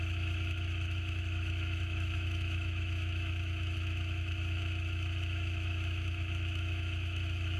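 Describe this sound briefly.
Suzuki Intruder C800's V-twin engine running at a steady cruise, its pitch holding even throughout; the bike is still being run in.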